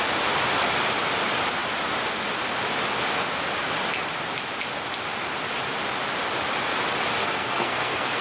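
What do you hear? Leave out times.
Heavy rain falling in a loud, steady hiss.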